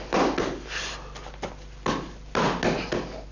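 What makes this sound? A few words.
wooden board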